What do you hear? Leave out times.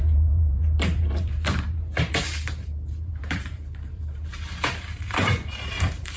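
Glass being handled on a cutting table after scoring: a series of light clacks and knocks.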